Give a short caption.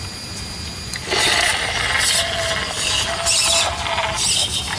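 Electric drive motor and gearbox of a radio-controlled Unimog model truck whining as it drives over dirt, in two spells.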